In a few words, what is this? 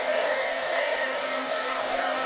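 heat gun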